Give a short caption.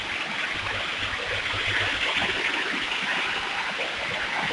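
Steady rush of running water from a small stream or waterfall feeding a garden pond.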